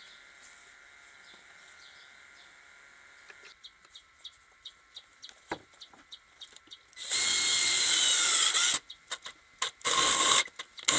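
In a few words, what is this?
belt sander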